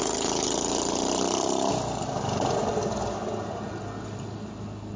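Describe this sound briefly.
Mini bike's small engine running and revving as it rides around.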